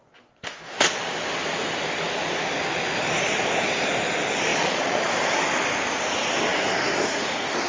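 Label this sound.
pressure washer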